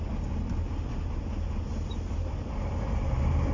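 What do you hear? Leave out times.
Car cabin noise while driving on a highway: a steady low rumble of engine and tyres.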